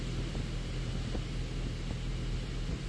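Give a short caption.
Porsche GT4's flat-six engine running at low revs.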